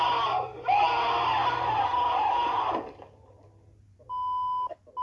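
A man screaming loudly, with a short break for breath about half a second in; the scream stops about two and a half seconds in. Then a TV colour-bar test tone beeps twice, a short beep and then a longer one.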